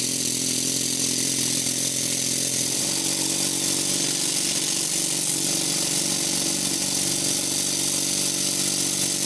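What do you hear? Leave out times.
Twin-cylinder model marine steam engine running steadily on compressed air. It runs smoothly now that its gummed-up cylinders have been warmed and the oil gets through.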